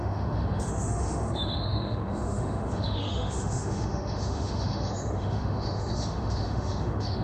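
Several small birds singing at once, a dense stream of high chirps and trills, over a steady low background rumble.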